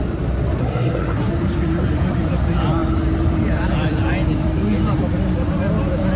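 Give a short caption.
A 4×4 jeep's engine running under load as it climbs a steep, rough gravel mountain track.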